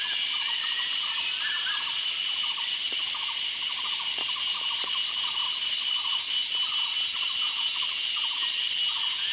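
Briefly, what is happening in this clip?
Evening insect chorus: a steady high shrilling.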